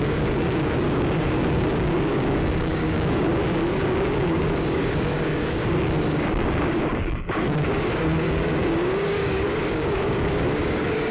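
Loud buzzing whine of a SYMA quadcopter's small electric motors and propellers, heard through its onboard camera's microphone, its pitch wavering up and down; it drops out for an instant about seven and a half seconds in.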